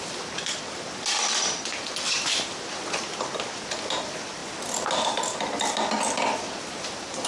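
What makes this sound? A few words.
metal parts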